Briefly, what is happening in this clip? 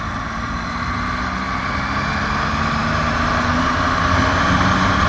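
Motorcycle riding down a mountain road.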